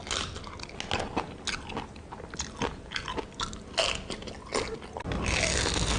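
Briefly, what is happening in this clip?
Close-miked mukbang eating: a man biting into crispy fried chicken, with many sharp crunches and crackles of the skin and chewing.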